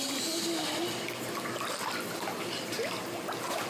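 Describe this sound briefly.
Swimming pool water sloshing and trickling with small splashes as a child moves in the shallow water at the pool's edge.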